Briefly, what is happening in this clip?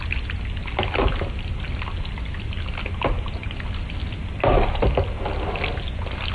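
A fork stirring wet instant ramen noodles in a bowl.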